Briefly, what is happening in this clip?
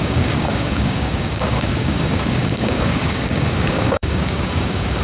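Scattered light taps and clicks of chopped vegetable pieces dropped into small clay pots and fingers and a knife working on a wooden cutting board, over a steady faint hiss.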